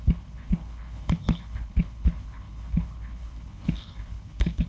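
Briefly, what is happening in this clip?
Fingertips tapping on a smartphone's touchscreen while typing on the on-screen keyboard.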